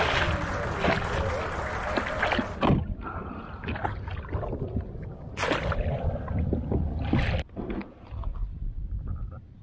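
A hooked northern pike thrashing and splashing at the surface beside a kayak, with a loud knock about two and a half seconds in. Further splashing and knocks follow as the fish is scooped into a landing net.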